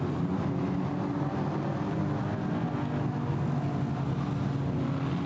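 Several pre-1970 banger cars' engines running and revving together, a loud continuous mix of engine notes that rise and fall slightly in pitch.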